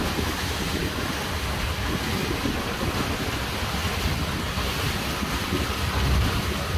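Wind buffeting the microphone over a steady rush of river water around a moving pontoon ferry, gusting harder near the end.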